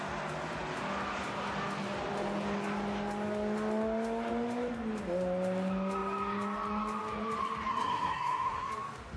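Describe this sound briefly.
Car engine at full throttle on a race track.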